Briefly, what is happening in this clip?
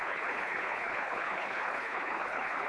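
Steady static hiss from a Yaesu FT-897 radio receiving in single sideband on the FO-29 satellite's 70 cm downlink, with no station coming through. The hiss is narrow and muffled, with no highs.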